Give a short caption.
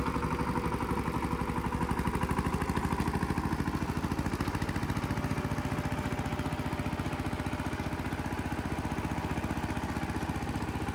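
VST Shakti 130 DI power tiller's single-cylinder diesel engine running steadily with an even pulsing beat.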